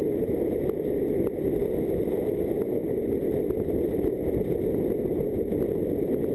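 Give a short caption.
A car driving at a steady pace, heard from a camera mounted outside on its bonnet: a loud, steady rumble of wind and road noise over the engine.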